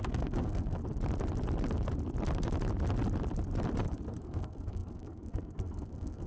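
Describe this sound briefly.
Wind buffeting the microphone of a camera on a mountain bike riding along a dirt track, with a low rumble.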